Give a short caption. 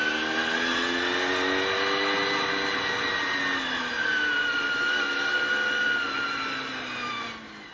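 Honda VFR400 NC30's V4 engine pulling the bike away.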